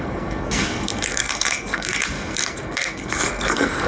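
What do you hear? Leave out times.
Close-up eating sounds of raw swimming crab: shell and leg pieces being bitten, cracked and chewed, with irregular sharp crunches and crackles over wet chewing.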